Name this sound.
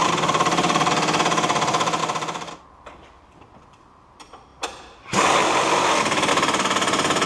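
impact wrench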